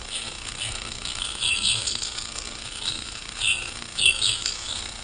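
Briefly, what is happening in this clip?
Songbirds singing, a continual run of short chirps and quick falling notes from several birds at once, over a steady hiss.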